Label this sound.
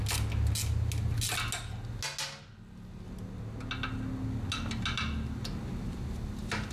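ratchet wrench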